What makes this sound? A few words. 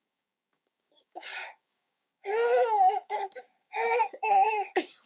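child voice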